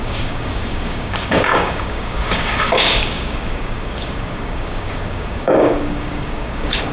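A drinking glass handled and set down on a wooden table: a few scattered knocks and clinks, the loudest about five and a half seconds in, with a brief ring after it.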